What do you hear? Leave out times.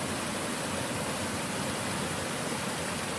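Creek water rushing steadily over rocks.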